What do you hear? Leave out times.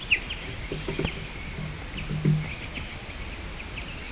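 Small birds chirping in the surrounding forest.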